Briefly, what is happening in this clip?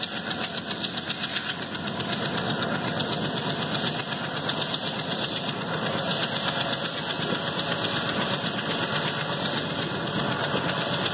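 Diesel locomotive engine running hard under power at the head of a moving train, with a fast, even beat, heard together with the train's running noise from an open coach door.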